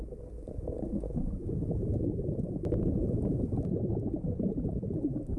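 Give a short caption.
Underwater recording: a loud, dense low rumble of bubbling, churning water.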